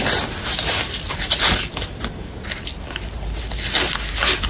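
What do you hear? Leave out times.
Paper tissue rustling and scraping as a small screwdriver twists it inside the bearing housing of a fan motor, wiping dirt out of the housing. Faint, scattered rustles and light clicks.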